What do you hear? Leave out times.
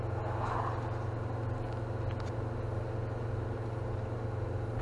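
A motorhome's engine and road noise heard from inside the cab while driving: a steady low drone.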